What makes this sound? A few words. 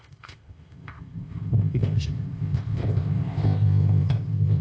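rumble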